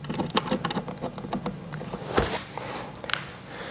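Small clicks and rattles of gaming-chair parts and bolts being handled during hand assembly, with one sharper knock a little past halfway.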